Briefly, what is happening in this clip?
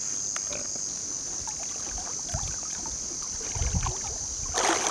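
A steady high-pitched insect chorus drones throughout.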